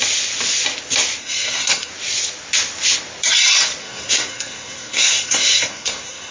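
Spatula scraping and pressing a thin chapati on a flat tawa griddle in short, irregular strokes, with a sharp tap about two and a half seconds in and the loudest scrape about three and a half seconds in. The chapati is being only half-roasted.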